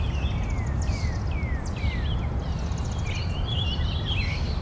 Washington Park, South Doctor Martin Luther King Junior Drive, Chicago, IL, USA - Summer Walk 4
Recorded with Zoom H2. An Interactive walk through Washington Pk.
Cook County, Illinois, United States of America